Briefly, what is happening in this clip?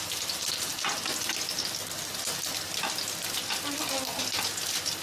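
Chicken burger patties frying in shallow oil in a non-stick pan: a steady sizzle with frequent small crackles and pops.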